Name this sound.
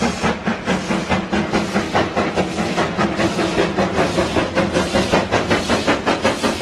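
steam locomotive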